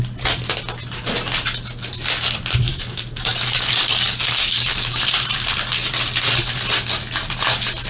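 Baseball card pack wrappers being torn open and crinkled by hand, a dense run of irregular crackles and rips, over a low steady hum.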